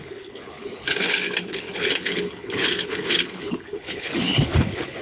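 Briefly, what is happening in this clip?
Gravel clattering as it is poured into a terracotta clay pot, in a few short bursts with pauses between, to serve as filter media.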